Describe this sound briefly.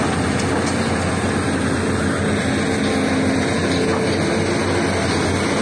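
Komatsu hydraulic crawler excavator's diesel engine running steadily while it digs rock and loads a dump truck, with a few sharp knocks of the bucket and rock.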